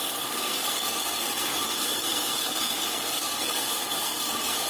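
Coffee bean cooling machine running steadily, its fan blowing air through freshly roasted beans in the glass chamber, with a faint constant whine over the rush of air.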